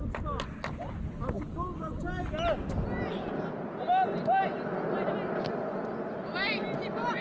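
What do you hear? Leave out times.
Footballs struck and caught in goalkeeper training: several sharp thuds of shots and saves.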